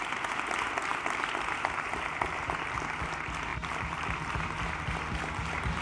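Audience applauding, steady and sustained.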